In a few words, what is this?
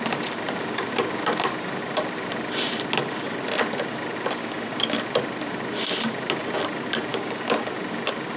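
loom hook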